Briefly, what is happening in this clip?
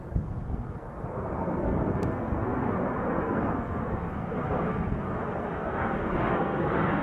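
Bombardier Global 5000 business jet on approach to land, its twin Rolls-Royce BR710 turbofans passing low overhead.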